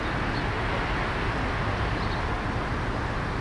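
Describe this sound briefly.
Steady low rumble with a hiss above it, even in level throughout.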